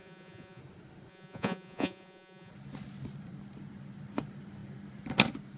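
Four sharp plastic clicks and knocks as the coffee grinder's three-pin mains plug and cord are handled: two close together about one and a half seconds in, a lighter one, then the loudest near the end. A faint steady low hum runs underneath.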